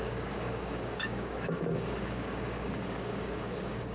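A spoon knocking and scraping against a stainless steel pot a few times while rice is served from it, over a steady low hum.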